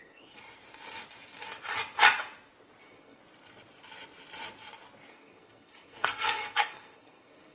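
Kitchen knife slicing raw beef steak into cubes: short sawing strokes that scrape on the cutting board, in three groups, the loudest a sharp stroke about two seconds in.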